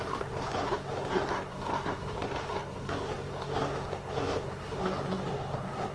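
Pulling tractor's diesel engine running steadily, its stack smoking heavily. The engine note rises slightly about two-thirds of the way through.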